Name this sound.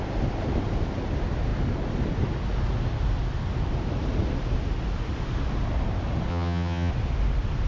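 light aircraft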